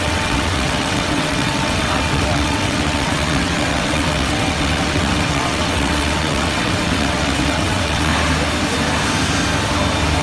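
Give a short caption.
Five-axis CNC wood router running steadily, a constant hum with several steady whining tones.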